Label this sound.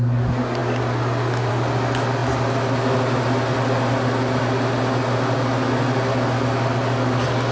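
exhaust fan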